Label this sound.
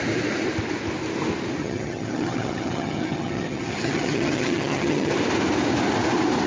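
ocean waves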